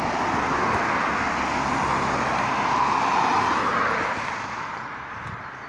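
Cars passing along a road, the rush of tyres and engines swelling to its loudest about two and a half to three and a half seconds in and then fading away.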